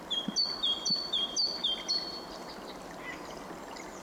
Siaudiniai, Lithuania, at river
some quitness at river